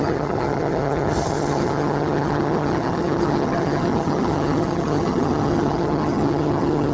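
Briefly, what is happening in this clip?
Heavy military vehicles driving slowly past, with a steady, loud engine hum.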